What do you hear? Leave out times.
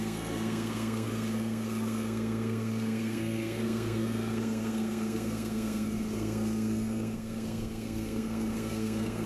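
Black & Decker 42 cm 1800 W corded electric rotary lawnmower running steadily while cutting grass, a constant motor hum.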